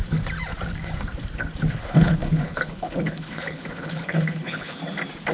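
Lake water lapping and splashing irregularly against the hull of a moving canoe on choppy water.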